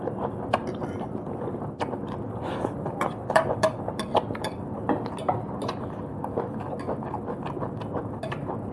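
Close-up eating: faint chewing with many scattered small sharp clicks and smacks.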